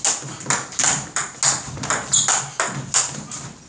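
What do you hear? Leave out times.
Table tennis rally.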